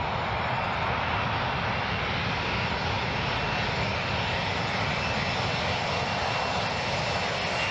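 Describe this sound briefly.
Boeing 747-400 airliner's four turbofan engines on final approach to land, a steady loud jet rush.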